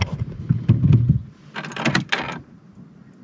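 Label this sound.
starter motor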